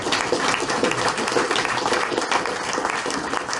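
Audience applauding, many hands clapping densely and steadily.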